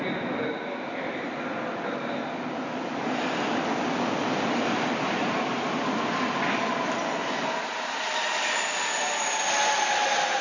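Rubber-tyred metro train running in from the tunnel and into the station, a steady rolling rumble that grows as it nears. From about seven and a half seconds in, a motor whine falls slowly in pitch as the train slows along the platform.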